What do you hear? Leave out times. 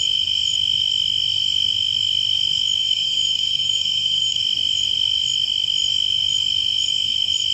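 Insects singing in a steady, unbroken high trill, with fainter pulsing insect calls above it.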